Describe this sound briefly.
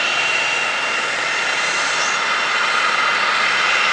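Helibrás AS350 B3 Esquilo helicopter approaching low to land: a steady high turbine whine over the rush of the main rotor, swelling and easing gently as it comes in.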